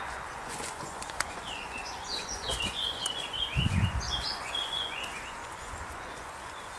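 A songbird singing a quick run of short, high chirping notes for a few seconds, over the walker's footsteps on a woodland dirt path, with the heaviest step about three and a half seconds in.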